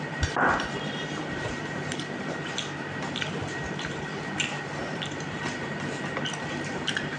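Fingers mixing and squishing rice on a metal plate, with faint scattered clicks and one sharp tap against the plate about half a second in.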